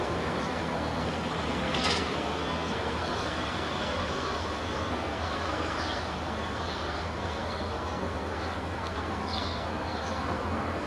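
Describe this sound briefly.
Freight diesel locomotive running with a steady low rumble.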